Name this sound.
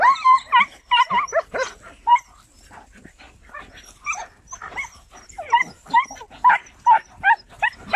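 dog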